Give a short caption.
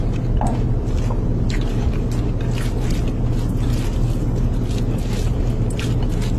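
A bare hand squishing and mixing rice with curry gravy on a plate: soft wet squelches and many small clicks.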